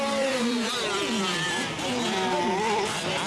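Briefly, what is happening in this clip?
Several 1/5-scale RC trucks' small two-stroke gas engines running at once, each one's pitch sweeping up and down as the throttle opens and closes.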